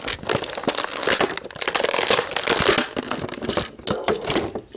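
Toy packaging being torn and crinkled open by hand: dense, irregular crinkling and crackling that thins out near the end.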